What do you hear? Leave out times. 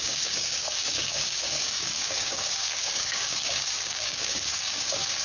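Diced onion, green chillies and garlic sizzling in hot oil in a frying pan, stirred with a slotted spatula that clicks against the pan a few times.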